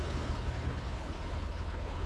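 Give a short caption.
Steady low background rumble.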